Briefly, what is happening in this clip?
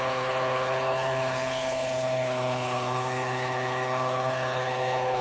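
Stihl 070 two-stroke chainsaw running steadily at high revs under load, ripping lengthwise through a log.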